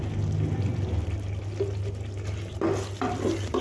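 A spoon stirs thick mutton masala in a pressure cooker pot, with a faint sizzle over a low steady hum. Near the end it knocks and scrapes against the pot several times, the first knock the loudest.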